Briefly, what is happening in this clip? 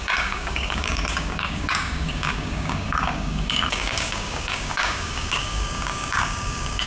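Marbles rolling through the grooves and tunnels of a Cuboro wooden marble run, clicking and clacking irregularly as they drop and knock against the wooden blocks, some knocks ringing briefly.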